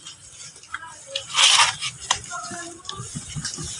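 Newborn puppies and their mother shifting against the cardboard of their box: faint rustling and scuffing, a brief louder scrape about halfway and a sharp click just after.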